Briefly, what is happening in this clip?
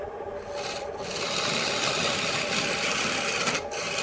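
Electric wood lathe running with a steady motor hum while a hand-held turning tool scrapes the spinning wood blank.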